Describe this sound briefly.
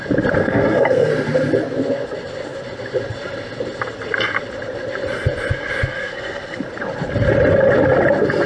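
Scuba regulator breathing underwater.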